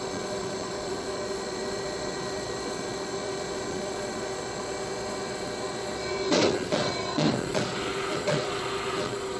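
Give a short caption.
Hydraulic hose crimping machine running with a steady hum, with scattered sharp knocks and clicks from the hose and fittings being handled.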